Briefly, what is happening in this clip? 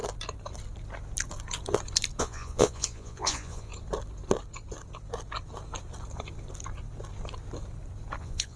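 Close-miked eating: a person chewing and biting crunchy food, with many irregular crunches and wet mouth clicks, over a steady low hum.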